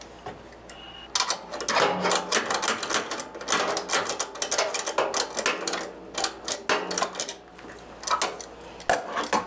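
Ratchet wrench clicking in quick runs of strokes with short pauses as the engine's oil drain plug is tightened down.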